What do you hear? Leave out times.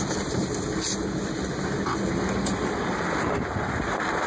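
Vehicle engine running low and steady, heard from inside the cab, with a few faint knocks.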